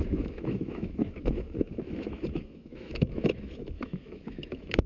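Rustling with irregular knocks and clunks as the rally crew move about in the stopped car and loosen their harness belts to climb out, with no engine running, and a sharp click near the end.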